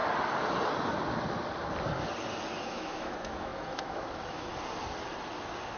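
Steady rush of wind and tyres on asphalt as a bicycle rolls along, easing slightly, with two brief clicks in the middle.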